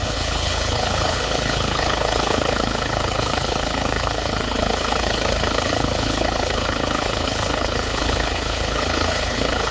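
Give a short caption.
Rescue helicopter running on the ground ahead of takeoff: a steady turbine whine over the even rush of the rotor, with no change in pitch or level.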